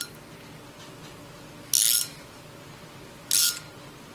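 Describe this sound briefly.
Hand tap being turned in a T-handle wrench, cutting threads in a drilled steel housing for a grease fitting.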